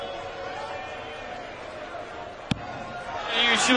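A steel-tipped dart striking a bristle dartboard with one sharp tick nearly three seconds in, over a steady murmur of the arena crowd. The crowd then breaks into loud cheering near the end as the dart wins the leg on the double.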